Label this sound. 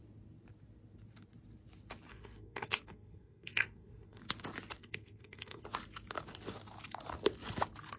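slime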